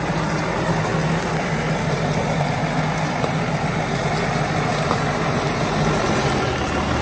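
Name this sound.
car engine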